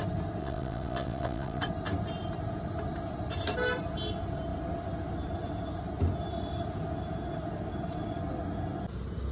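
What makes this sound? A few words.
spatula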